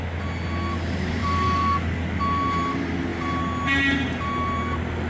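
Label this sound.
reversing alarm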